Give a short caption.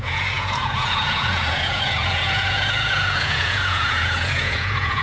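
Electric motor and gear drivetrain of an RC tubular-chassis crawler whining as it drives through muddy water. The pitch wavers up and down with the throttle, over a steady low hum.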